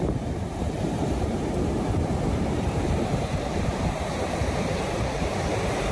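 Baltic Sea surf: waves breaking offshore and foam washing up onto a sandy beach, a steady rush of water.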